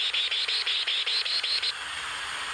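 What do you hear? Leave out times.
Static hiss from a portable AM/FM radio used with a satellite LNB as a homemade metal detector.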